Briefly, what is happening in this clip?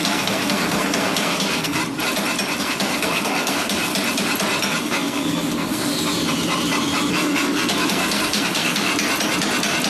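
Power hammer running, its ram striking a red-hot steel axe head held in tongs in a rapid, steady rhythm of blows as the new cutting edge is forged.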